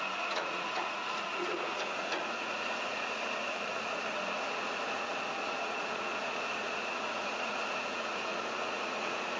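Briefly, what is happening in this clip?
Concrete reclaimer plant running: a steady mechanical drone with a constant high whine, and a few faint clicks and rattles through it.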